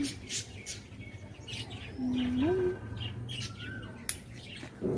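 Small birds chirping repeatedly, with short rising chirps. Two sharp clicks stand out, one at the very start and one about four seconds in.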